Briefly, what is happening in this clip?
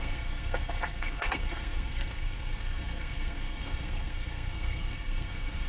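Steady low hum.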